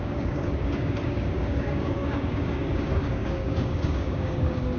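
R142A subway train rolling past on an elevated track, heard through a train window: a steady rumble of wheels on rail, with a thin motor whine that slowly falls in pitch.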